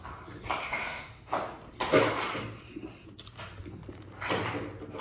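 Close-miked eating sounds: a few short noisy bursts of biting and slurping at a sausage from a seafood boil, the loudest about two seconds in.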